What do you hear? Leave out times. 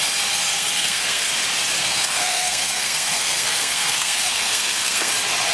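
Large band saw resawing 8-inch-wide walnut planks: a steady, loud hiss of the blade cutting through the wood, with faint short whistles now and then.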